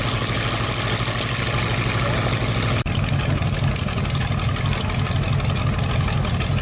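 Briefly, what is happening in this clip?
Shvetsov M-82 (ASh-82) 14-cylinder radial aircraft engine running steadily on the ground with its propeller turning.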